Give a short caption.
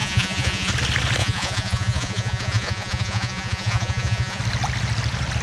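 Shallow floodwater from a beaver dam running and trickling over gravel and stones down a trail, with a steady low hum underneath.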